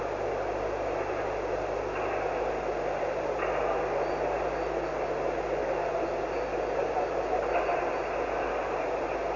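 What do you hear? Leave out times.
Steady murmur of a large crowd in a sports hall, many voices chattering at once with no single voice standing out.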